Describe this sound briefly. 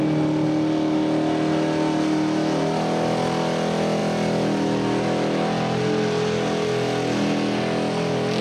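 Square-body Chevrolet pickup's engine running hard at high revs under load, pulling a weight-transfer sled on a rough, mud-churned track.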